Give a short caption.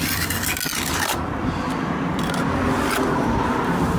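A trowel scraping wet cement parge mix against a concrete foundation wall in several short strokes, pressing and spreading the mix onto the wall.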